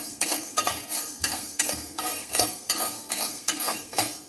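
Steel spoon scraping and stirring urad dal around a dry kadai, in quick repeated strokes of about three a second. The dal is being dry-roasted without oil and has turned golden.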